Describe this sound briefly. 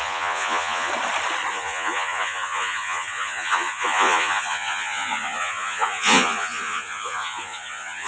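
A crowd of pangasius catfish thrashing at the surface of a pond as they feed, a dense splashing hiss.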